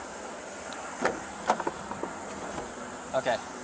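Steady outdoor background noise, with a few sharp clicks a little over a second in and again about half a second later.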